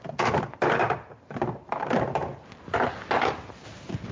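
Rummaging through a kitchen cupboard: a series of wooden knocks and the clatter of containers being moved about.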